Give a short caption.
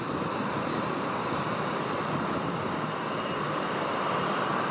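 Airliner engines running with a steady high whine.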